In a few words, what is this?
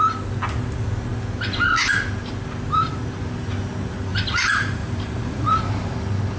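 cockatiel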